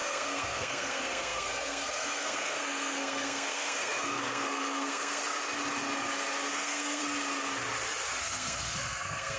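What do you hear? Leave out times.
Handheld electric belt sander running steadily as it sands a kamper-wood door panel, its motor whine wavering slightly in pitch as the strokes and pressure change.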